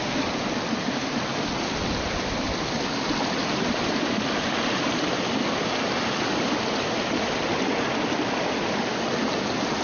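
Fast, shallow mountain river rushing steadily over rocks and stones.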